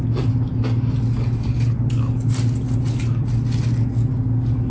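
Steady low hum with faint scattered clicks and light crackles of fingers handling food on a plate.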